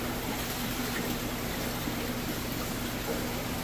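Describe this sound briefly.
Steady hum and rush of running water from aquarium pumps and filtration, even and unbroken.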